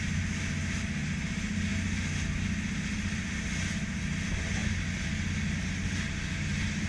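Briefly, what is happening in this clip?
A small fishing boat's engine running steadily while the boat is under way.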